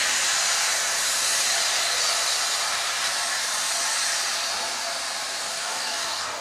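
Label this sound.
steam locomotive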